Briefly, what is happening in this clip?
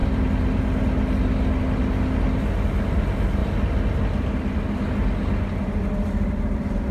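A Scania N230UD Omnicity double-decker bus under way, its five-cylinder diesel engine and drivetrain running continuously.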